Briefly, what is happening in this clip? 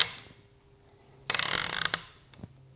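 A screw being hand-driven with a hex driver, threading into a plastic bracket ear and creaking and grinding in short bursts, one with each turn of the driver. There are about four bursts.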